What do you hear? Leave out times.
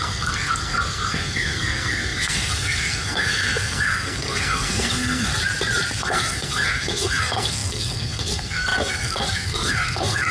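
Birds chirping and chattering in quick runs of calls throughout, over a steady high-pitched insect drone.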